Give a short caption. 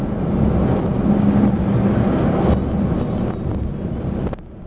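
Vehicle driving through town streets, with engine and road noise as a steady rumble.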